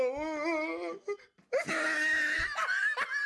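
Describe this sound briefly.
A person laughing hard: a drawn-out, wavering laugh.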